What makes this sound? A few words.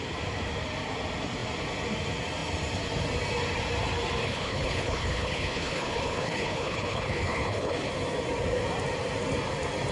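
steam locomotive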